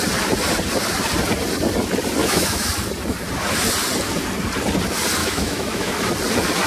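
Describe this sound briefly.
Strong wind buffeting the microphone over the rush of choppy water and breaking waves, about 25 knots of wind.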